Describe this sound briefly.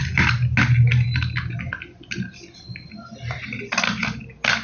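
Hands fitting an RC rock crawler's battery pack into its plastic chassis: irregular plastic clicks and taps as the plug is connected and the pack pressed into its compartment.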